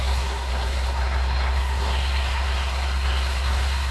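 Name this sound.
utility vehicle engine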